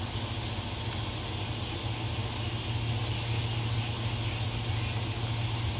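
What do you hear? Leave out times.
Battered chicken pieces deep-frying in hot oil: a steady bubbling sizzle.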